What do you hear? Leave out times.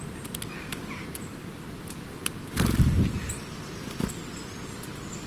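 Short wing flutters of small woodland birds, a Eurasian nuthatch among them, taking off from and landing at a scatter of seed.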